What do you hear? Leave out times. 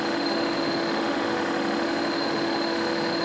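Cummins NTA855G3 turbocharged six-cylinder diesel of a 400 kVA generator set being started.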